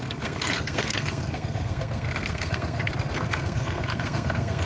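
Two-wheel walking tractor's engine chugging steadily as it tows a wooden cart over a rutted dirt road, heard from the cart, with the cart rattling and knocking over the bumps.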